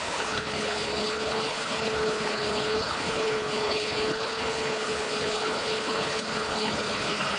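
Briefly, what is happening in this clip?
A heavy machine running steadily, with a constant whine over the engine noise.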